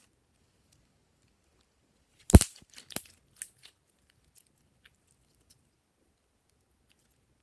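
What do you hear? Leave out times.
Plastic slime containers and bottles being handled and squeezed.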